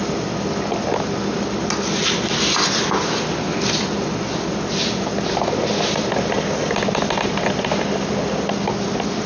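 Pages of a picture book being turned and handled: soft paper rustles and scattered light taps and clicks, over a faint steady hum.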